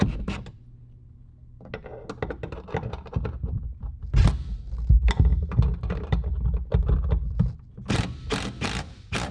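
Tools tightening the bolts of a steel fender brace: a knock, then quick metal clicking and rattling with a low rumble under it, and four short, loud, sharp sounds near the end.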